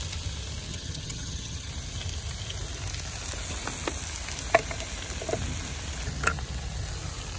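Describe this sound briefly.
Fried potatoes with onion and salo sizzling in a frying pan over a gas burner, with eggs cracked in and a spatula stirring.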